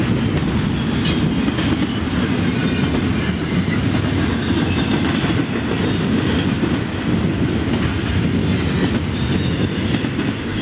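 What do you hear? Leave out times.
Freight train's double-stack container well cars rolling past on steel rails: a steady heavy rumble of wheels on track, with repeated clicks as the wheels pass over rail joints.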